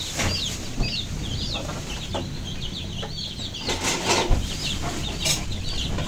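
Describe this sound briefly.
Birds chirping rapidly and continuously in short, high, repeated peeps.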